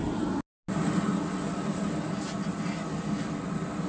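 Steady, loud low drone of a blacksmith's forge running in the workshop while the steel heats, broken by a short dropout in the sound under a second in.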